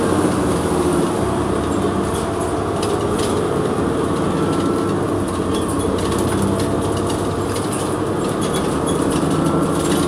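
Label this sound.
bus engine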